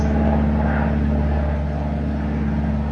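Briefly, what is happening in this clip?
A low, steady mechanical drone made of several held tones.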